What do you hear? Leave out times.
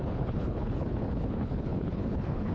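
Steady wind and road noise of a car driving at highway speed, with wind buffeting the microphone.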